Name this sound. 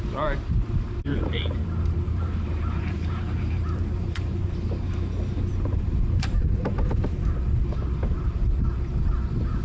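trolling motor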